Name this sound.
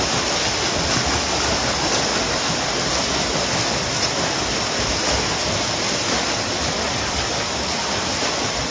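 swimming splashes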